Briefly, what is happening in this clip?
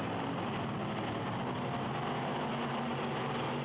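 Several dirt-track stock car engines running at race speed, loud, their pitch rising and falling as the cars pass and work around the oval.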